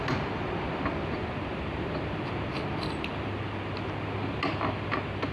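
Black iron threaded pipe fittings being handled and screwed together, giving light metallic clicks and taps: one sharp click about half a second in, a few small ticks in the middle and a quick cluster of clicks near the end, over a steady low hum.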